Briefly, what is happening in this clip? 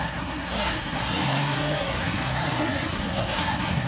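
Riding lawnmower engine running continuously, its pitch wavering as the mower is driven, with indistinct voices of onlookers over it.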